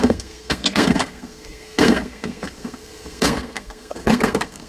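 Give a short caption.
Hammer blows smashing a wooden dollhouse.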